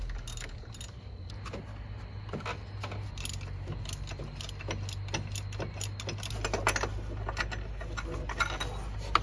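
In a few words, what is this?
ratchet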